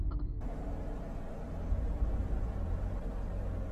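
Steady deep rumble and rushing noise of storm wind buffeting the microphone, thickening into a full hiss about half a second in.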